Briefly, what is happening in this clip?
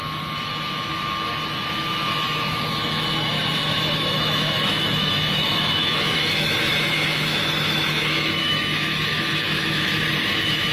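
DLG135 single-screw floating fish feed extruder running steadily as it turns out pellets: a constant machine hum with a low drone and a few steady higher whining tones.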